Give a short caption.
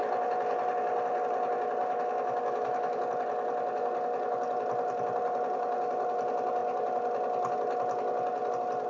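Domestic sewing machine running steadily at speed during free-motion quilting, a continuous motor-and-needle hum.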